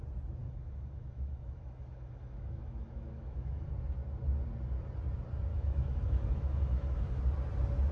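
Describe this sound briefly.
Steady low engine and road rumble of a moving bus.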